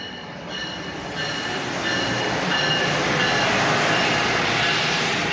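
Amtrak Acela Express electric high-speed train running through a station at speed: a rushing of wheels on rail and air that builds as the power car arrives, stays loudest while the power car and coaches sweep past, and starts to fall away at the very end.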